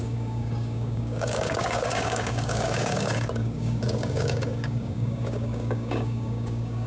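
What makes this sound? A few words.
ice cubes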